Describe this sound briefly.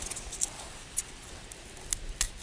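Garlic cloves being cut in half with a small pocket knife, their dry papery skins crackling: an irregular run of sharp clicks and crackles.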